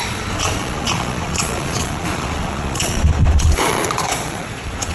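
Someone eating rice with a metal spoon. Small sharp mouth clicks of chewing come about every half second, and a cluster of spoon knocks and scrapes comes about three to four seconds in as a spoonful is scooped and taken into the mouth.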